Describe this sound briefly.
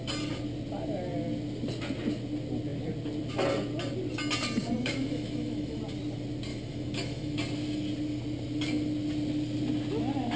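Metal spatulas clattering and scraping on a hibachi griddle as a pile of noodles is stir-fried, with a light sizzle.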